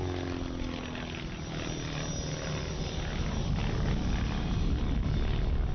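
Aerobatic biplane's piston engine and propeller droning, its pitch falling over the first second or so as it passes, then a low drone that grows louder from about halfway through.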